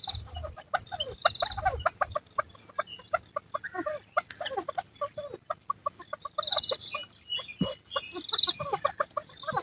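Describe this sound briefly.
Chukar partridges calling: long runs of quick, soft clucking notes.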